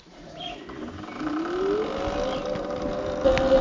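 Sur-Ron electric dirt bike's motor whining as the bike pulls away: the whine rises in pitch over about a second, then holds a steady tone at cruising speed. A low rumble comes in near the end.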